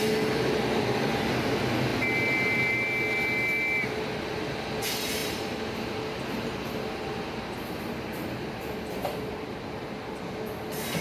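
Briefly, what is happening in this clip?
Long-distance passenger train, the LTT–Karaikal Express, rolling into the platform and slowing, its coaches running past with a steady rumble.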